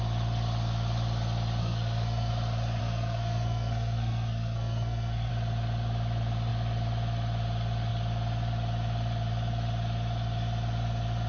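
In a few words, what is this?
rice transplanter engine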